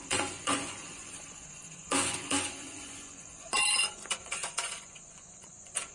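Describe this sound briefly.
Sharp metallic knocks from striking barbed wire against a steel fence post while the wire is fixed to it.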